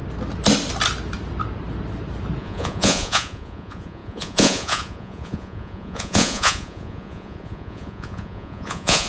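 Arrow PowerShot manual staple gun firing staples through fleece into an ottoman frame: five sharp snaps a couple of seconds apart, each followed by a lighter click.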